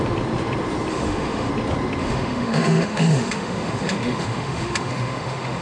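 Steady road and engine noise inside a moving Toyota van's cabin, with a brief throat-clearing sound about three seconds in and a couple of faint clicks after it.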